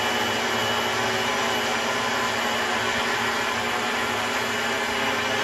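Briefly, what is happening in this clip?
Multirotor agricultural spraying drone's electric motors and propellers running steadily, an even whir with several held tones that barely change in pitch.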